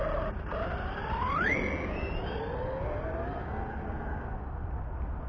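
Brushless electric motor of a Team Corally Kagama RC car (Hobbywing Max6, 1650 KV, on 6S) whining under throttle: the pitch climbs steeply about a second in, then keeps rising more slowly as the car speeds away.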